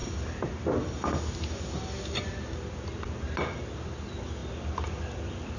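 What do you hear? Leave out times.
A few sharp clinks and knocks of kitchen utensils against a stone mortar as toasted sesame seeds are emptied into it.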